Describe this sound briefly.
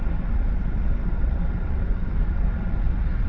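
Steady low vehicle rumble with faint steady hums over it, unchanging throughout.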